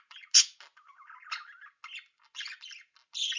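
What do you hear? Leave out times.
Budgerigars chattering: a continuous warbling of short chirps with sharp, louder squawks scattered through it.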